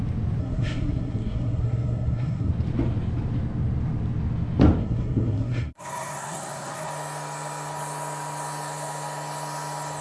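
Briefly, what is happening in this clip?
Steady machine-like hum with a few faint clicks.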